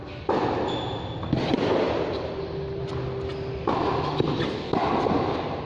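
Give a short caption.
Tennis balls struck hard with rackets during serve practice, along with balls bouncing on the court.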